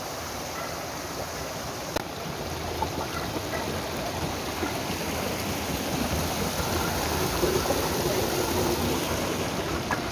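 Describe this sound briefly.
Shallow rocky mountain stream rushing and splashing over boulders in a steady wash of noise.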